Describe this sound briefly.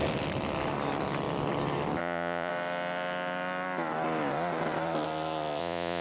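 Several 150 cc racing kart engines revving hard and easing off as they lap. Their overlapping whines rise and fall in pitch.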